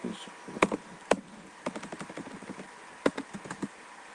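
Computer keyboard keystrokes: scattered single clicks, with a quick run of taps about two seconds in and a few more near the end.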